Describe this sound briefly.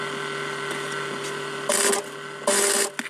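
Gasless (flux-core) MIG welder: a steady hum.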